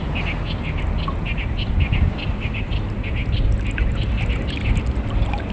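Rhythmic high chirping from a small creature, about three to four short chirps a second, keeping an even pace throughout, over a low rumble. A few sharp clicks come in the second half.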